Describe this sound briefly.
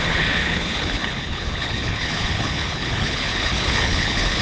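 Zip-line trolley whirring along the steel cable, with wind rushing over the microphone.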